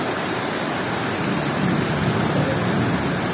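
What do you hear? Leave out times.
Steady heavy tropical rain pouring down on dense jungle foliage, an even hiss.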